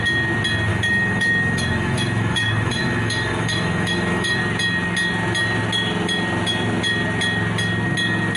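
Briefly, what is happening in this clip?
Small amusement-park tourist train running, heard from inside its open carriage: a steady drone with a quick, even ticking and a steady high whine.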